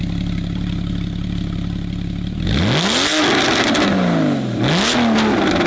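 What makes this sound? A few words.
car exhaust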